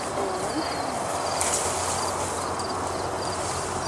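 Steady outdoor field noise with insects chirping in short, evenly repeated high bursts, and brief rustles as flax and weed stems are handled by hand.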